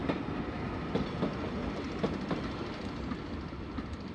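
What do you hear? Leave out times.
Steam train passing.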